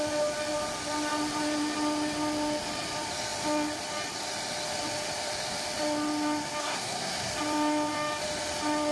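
CNC wood-carving machine running: a steady cutting noise with a fixed-pitch hum that cuts in and out every second or so as the machine moves.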